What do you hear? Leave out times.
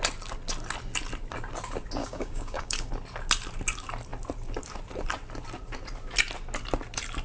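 Close-miked biting and chewing of chewy spicy sea snail meat, with many short clicks and smacks throughout.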